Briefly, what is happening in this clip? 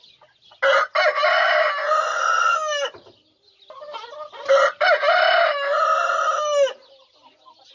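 Rooster crowing over and over.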